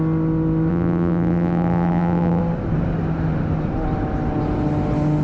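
Motorcycle engine on a naked bike running at a steady engine speed while riding, heard through a helmet-mounted microphone along with wind noise. The engine note briefly drops out about three seconds in, then settles steady again, and the wind hiss grows stronger near the end.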